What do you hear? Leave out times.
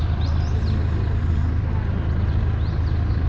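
Street traffic noise: a steady low engine hum from vehicles under a general street hiss.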